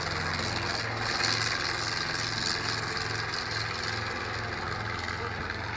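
Light helicopter flying low: steady engine and rotor noise with an even low pulsing.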